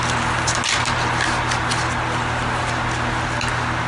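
Tarot cards being handled: a few light clicks and taps, the clearest about a second in, over a steady low hum.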